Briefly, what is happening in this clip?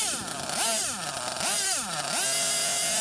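A .28 nitro RC buggy engine, a two-stroke glow engine, running on the bench out of its chassis. Its revs rise and fall several times.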